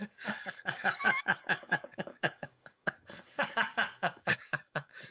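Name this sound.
laughter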